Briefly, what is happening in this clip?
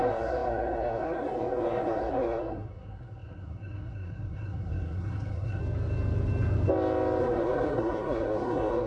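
Lead diesel locomotive of a BNSF freight train, BNSF 6102, sounding its horn in the grade-crossing pattern, long, long, short, long: the signal for approaching a public road crossing. A steady rumble of the train runs underneath.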